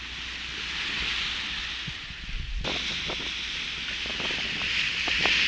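Sea water rushing along a sailboat's hull under sail, a steady hiss mixed with wind, with a few small knocks; it changes and grows louder about two and a half seconds in.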